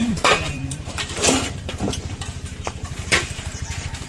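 Steel mason's trowel scraping and tapping cement mortar on concrete hollow blocks, with a sharp knock about half a second in and another near the end.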